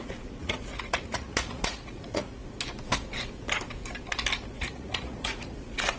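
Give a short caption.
Plastic Lego bricks clicking and snapping together as pieces are pressed onto a model, in irregular sharp clicks.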